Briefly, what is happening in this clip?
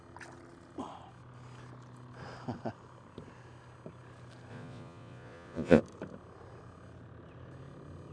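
Handling noises as a largemouth bass is grabbed by the lip from the water beside a kayak and unhooked: scattered small knocks and splashes.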